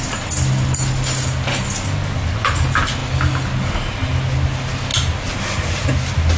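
Table-side handling noises at close range: a plastic cup set down on the table and a paper napkin handled, heard as a scattered series of light clicks and knocks, the sharpest about half a second in. A low steady hum runs underneath.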